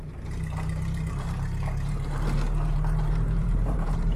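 A vehicle engine running steadily on the move, with road and wind noise. It dips briefly just after the start, then builds gradually.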